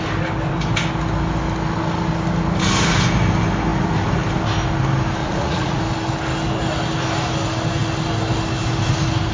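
Steady mechanical hum with a constant low tone over a low rumble, a brief hiss about two and a half seconds in.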